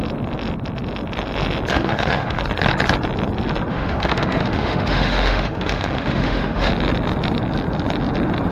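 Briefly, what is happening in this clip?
Wind buffeting the microphone of a moving bicycle rider.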